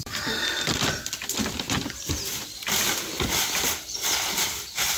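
Plastic bag crinkling and rustling as it is handled, a run of sharp, irregular crackles.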